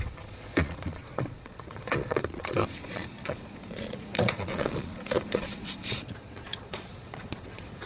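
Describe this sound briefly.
Irregular clicks, taps and knocks of hands working on a car's steering column: wiring connectors and plastic column trim being handled and fitted around the ignition lock cylinder.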